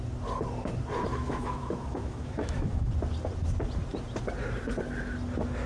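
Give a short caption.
Footsteps climbing concrete stairs, heard as many light, irregular taps and clicks.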